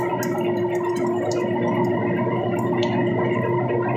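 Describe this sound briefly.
Oil expeller machine running with a steady hum, while freshly pressed oil streams into the collecting tray with a gurgling, churning sound. Scattered light clicks sound over the top.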